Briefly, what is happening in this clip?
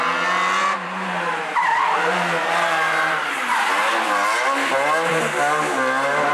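Opel Astra GSi rally car's four-cylinder engine revving hard.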